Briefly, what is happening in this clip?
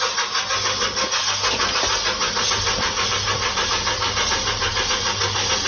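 009 narrow-gauge model locomotive and coaches running along the layout track: a steady whir with a fast, even pulse.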